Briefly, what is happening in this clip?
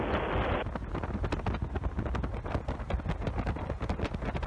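Light floatplane's propeller engine as it flies low past, with heavy wind buffeting on the microphone.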